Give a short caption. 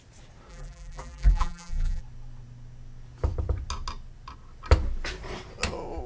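Scattered clicks and knocks of hands handling an opened floppy disk drive mechanism and a small flashlight.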